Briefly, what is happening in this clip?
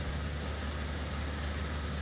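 Cessna 152's four-cylinder Lycoming engine and propeller droning steadily in flight, heard from inside the cabin with a constant rush of air noise.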